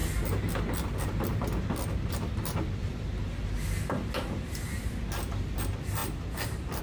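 Hand ratchet clicking in quick runs as 10mm bolts under a car's front bumper are undone, with two louder knocks about four seconds in.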